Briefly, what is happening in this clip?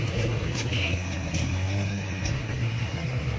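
Jeepney engine running, heard from inside the open-sided passenger cab as it drives through town.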